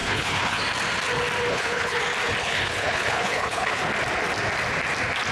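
Hands clapping, many at once, echoing in a sports hall, with a basketball bouncing on the court floor.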